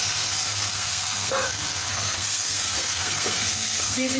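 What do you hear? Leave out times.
Cut potato sticks tipped into hot oil and spice paste in a wok, sizzling and frying.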